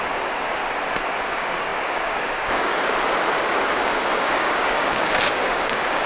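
Steady rushing of a river, an even wash of water noise, with a few faint clicks about a second in and near the end.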